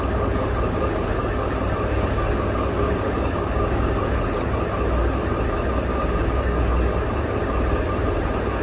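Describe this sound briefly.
Sewing machine running steadily, stitching fabric strips down onto paper along a curved line.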